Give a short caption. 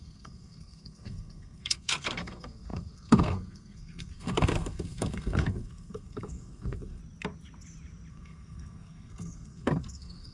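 Irregular knocks and clatter as a landing net and a just-caught bass are handled in a fishing kayak.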